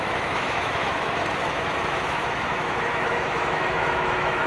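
Jet airliner engines running, a steady roar with a faint whine.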